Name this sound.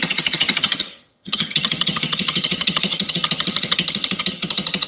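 pattern rapping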